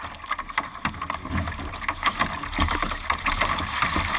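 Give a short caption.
Water rushing and slapping against the bow of a carbon surf ski as it is paddled through small chop, with irregular splashes.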